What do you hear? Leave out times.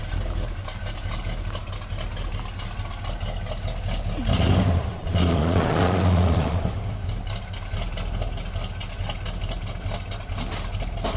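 Chevrolet Nova's engine running, heard at the tailpipe.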